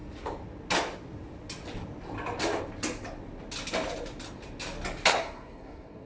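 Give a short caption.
A string of light knocks and clatters from someone moving about and handling things while cleaning.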